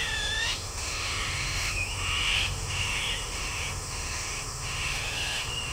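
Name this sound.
bird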